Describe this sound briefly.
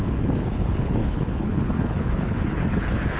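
Wind buffeting the microphone.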